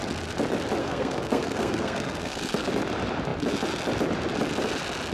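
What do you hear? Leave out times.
Aerial fireworks display: a dense, unbroken barrage of shell bursts and crackling stars.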